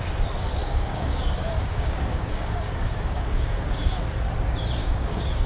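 Steady high-pitched drone of insects, with a few faint, scattered chirps underneath.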